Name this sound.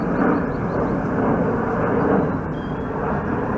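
ambience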